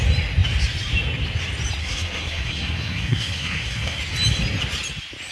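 Outdoor woodland ambience: faint bird chirps over an uneven low rumbling that eases off near the end.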